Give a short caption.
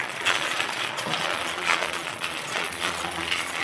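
White plastic courier mailer bag crinkling and tearing as a knife slits it and hands pull it open: a continuous rustle with many small crackles.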